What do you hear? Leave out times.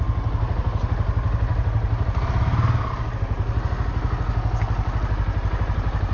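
Honda motorcycle engine running steadily while riding on the road, with road and wind noise.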